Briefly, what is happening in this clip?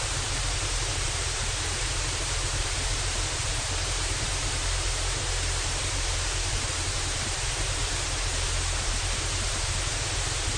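A loud, steady hiss like static, with a constant low hum beneath it and no change or distinct event.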